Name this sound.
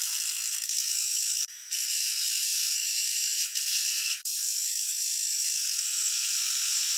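wood lathe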